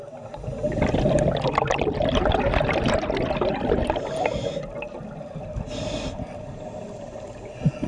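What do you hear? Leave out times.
Scuba regulator exhaust bubbles gurgling and rushing in long surges, heard underwater, over a steady hum.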